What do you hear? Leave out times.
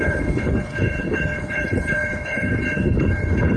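Railroad crossing warning bell ringing in quick, steady strokes as the crossing gates come down, with wind buffeting the microphone.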